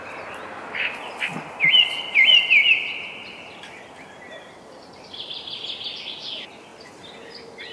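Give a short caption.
Small songbirds singing.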